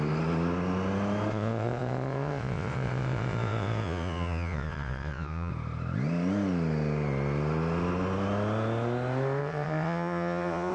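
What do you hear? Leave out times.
Motorcycle engine accelerating through the gears while riding.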